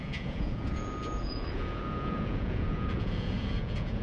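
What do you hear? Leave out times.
Heavy truck engine running with a steady low rumble as the loaded rig moves.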